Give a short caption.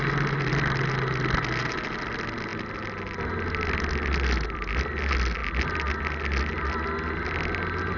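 Motorcycle engine running under way, its pitch rising and dropping back several times as the bike accelerates and changes gear. It is captured by a cheap action camera with no proper microphone, so the sound comes through crackly and distorted.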